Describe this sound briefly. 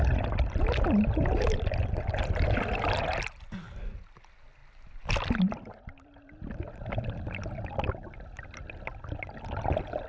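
Muffled rushing and gurgling of river current, heard by a camera held underwater.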